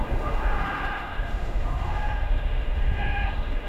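Footballers shouting to each other on the pitch: several short, wordless calls and cries, over a steady low rumble.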